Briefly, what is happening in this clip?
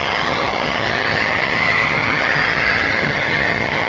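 H0-scale model trains running on the layout: the steady rolling noise of small wheels on track, with a high whine that drifts slightly in pitch.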